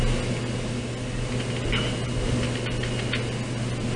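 Steady low mechanical hum with a few faint keyboard key clicks as a command is backspaced and retyped.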